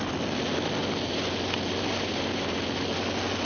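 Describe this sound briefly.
Yamaha XS650 air-cooled parallel-twin engine of a vintage racing sidecar running hard at speed, heard onboard with steady wind rush.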